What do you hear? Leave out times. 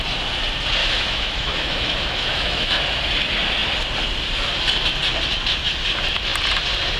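Container freight train rolling past at close range, the steady loud rumble and rattle of its loaded flat wagons' wheels running on the rails.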